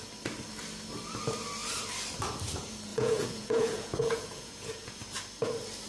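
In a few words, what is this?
handling noise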